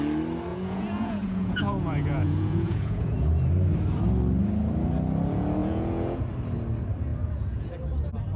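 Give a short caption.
Performance car engines accelerating hard past the camera, several cars in turn. The pitch climbs through each gear and drops sharply at each upshift.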